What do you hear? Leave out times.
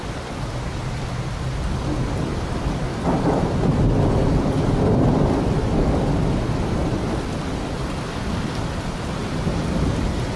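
Steady rain.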